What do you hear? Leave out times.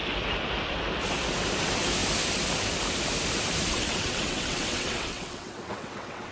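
A high-pressure jet of water rushing and hissing out of a port in the bathysphere's steel hatch: sea water trapped inside at deep-sea pressure being released.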